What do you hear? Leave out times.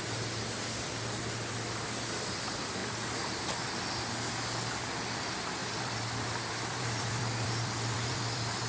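Steady outdoor background hiss with no distinct events.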